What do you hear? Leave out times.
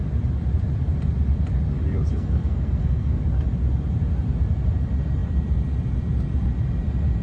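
Steady low rumble inside the passenger cabin of a jet airliner on its descent: engine and airflow noise.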